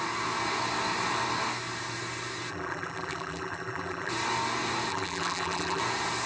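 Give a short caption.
One-transistor regenerative radio receiver hissing from its speaker as its dial is tuned, with a steady hum underneath.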